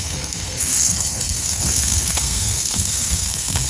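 Chicken skewers sizzling on the hot cast plancha of a wood-fired camp stove, a steady hiss that gets louder about a second in, with faint crackles from the fire.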